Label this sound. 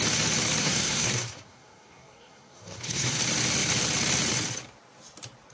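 sewing machine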